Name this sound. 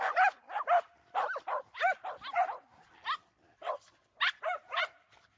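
dog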